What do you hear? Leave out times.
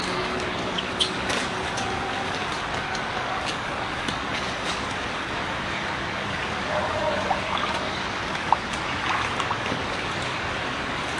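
Outdoor ambience.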